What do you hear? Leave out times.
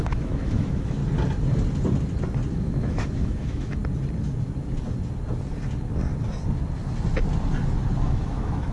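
Bombardier Variotram low-floor tram running, heard from inside the passenger car.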